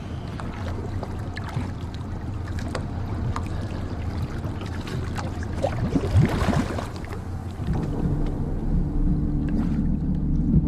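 Water sloshing and splashing as a scuba diver enters the sea beside a small boat, with scattered clicks and knocks. About five and a half seconds in comes a louder gush of bubbling water as he goes under. A low steady hum sets in about seven and a half seconds in.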